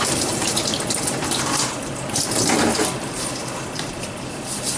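Engine coolant running out of a disconnected radiator hose into a drain pan, with a few clicks and rubs from the hose being handled.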